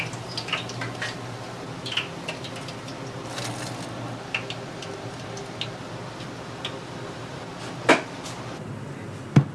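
Kitchen clatter: scattered light clinks and knocks of dishes and utensils over a steady low hum, with a heavier knock about eight seconds in and a sharp thump near the end.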